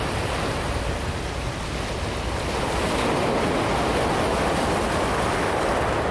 崁頂, Tamsui Dist., Taiwan - waves
at the seaside, Sound waves
Zoom H2n MS+XY
5 April 2016, ~18:00